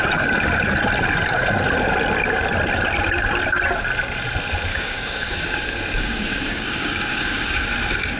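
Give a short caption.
Underwater sound of a scuba diver breathing out through a regulator.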